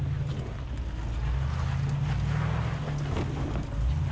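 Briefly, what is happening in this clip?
The FJ40 Land Cruiser's Holden L77 V8 running at low revs, swelling and easing as it crawls along a dirt off-road track, with scattered crunching from the tyres on dirt, stones and grass.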